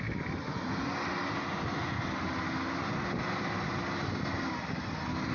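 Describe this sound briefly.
Toyota Hilux pickup's engine revving under load as the truck drives through mud, its pitch rising and falling with the throttle.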